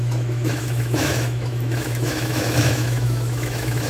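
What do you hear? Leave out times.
Industrial sewing machine stitching through denim, its motor humming steadily underneath.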